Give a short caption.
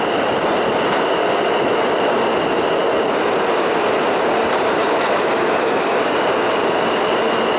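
New York City subway E train running at speed through a tunnel, a loud, steady rumble of wheels on the rails. A thin high tone comes and goes several times over the rumble.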